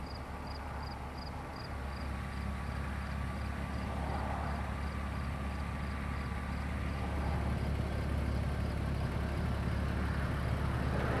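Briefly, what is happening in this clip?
1997 BMW E36 M3's straight-six engine idling with a steady low exhaust burble.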